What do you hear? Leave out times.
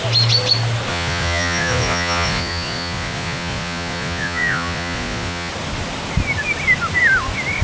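Wild songbirds singing.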